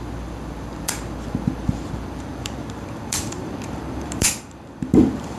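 SOG Sync buckle multi-tools being folded shut by hand: a series of sharp metal clicks and snaps as the handles and tools close, about six in all. The loudest comes about three-quarters of the way through, with a few lighter ticks between.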